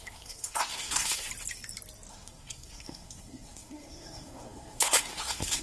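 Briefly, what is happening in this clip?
Water splashing and dripping as hands rub and rinse raw duck pieces in a steel basin of water.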